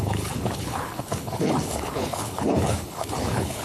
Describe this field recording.
At the end of the day, the buffalos came to eat some food the worker of the park gave to them with his truck. The bisons came really close to us. Sound recorded by a MS setup Schoeps CCM41+CCM8, Sound Devices 788T recorder with CL8, MS is encoded in STEREO Left-Right, recorded in may 2013 in the Tallgrass Prairie Reserve close to Pawhuska, Oklahoma (USA).